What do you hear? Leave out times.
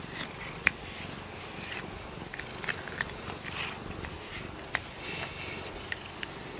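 Domestic cat purring steadily while being brushed with a rubber-bristled grooming brush, with scattered light scratches and clicks from the brush strokes.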